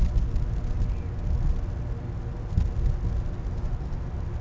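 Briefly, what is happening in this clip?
Steady low rumble with a constant machinery hum running through it, broken by a few brief bumps.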